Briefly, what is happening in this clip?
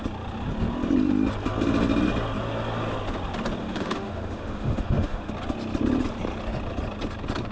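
Fuel-injected two-stroke single of a 2021 Husqvarna TE250i dirt bike running under way on a rocky trail, revving up in short surges a few times. Frequent knocks and clatter from the bike over rough ground.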